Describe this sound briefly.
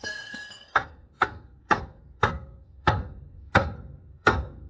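Steel hammer blows on the steering knuckle of a 1998 Chevy C1500's front suspension, driving the upper ball joint's stud loose.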